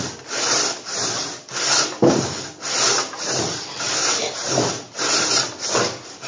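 Homemade pitsaw, an old saw refiled with coarse 22 mm-pitch pitsaw teeth and no rakers, ripping lengthways along the grain of a log by hand. It makes steady rasping strokes, about two a second.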